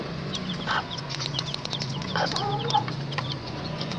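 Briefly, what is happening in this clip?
Bangkok chicken chicks peeping in many short high calls, with the mother hen clucking low and beaks tapping grain on cardboard.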